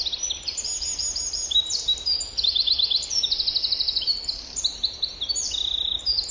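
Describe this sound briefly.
Songbirds singing in the surrounding trees.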